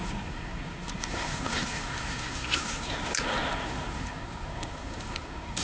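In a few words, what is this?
water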